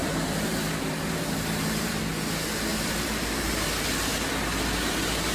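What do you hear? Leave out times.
A plastic film recycling line running: a steady, loud machine drone of electric motors and conveyors.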